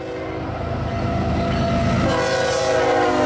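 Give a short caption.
BNSF freight train's locomotives passing close at speed with the air horn blowing.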